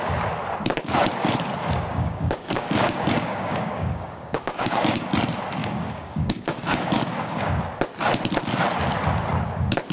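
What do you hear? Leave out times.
Cosmic NG 'Golden Brocade' 49-shot firework cake firing.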